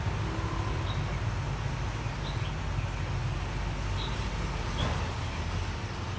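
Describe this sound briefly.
Steady low rumble of city street traffic, with faint short high ticks scattered through it.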